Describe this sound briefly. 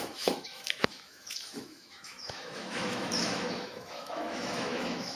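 A dog moving about on a tiled floor.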